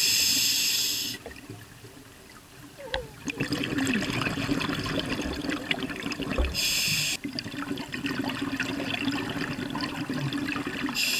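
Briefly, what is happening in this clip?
A scuba diver breathing through a regulator underwater, with short hissing inhalations and long bubbling exhalations.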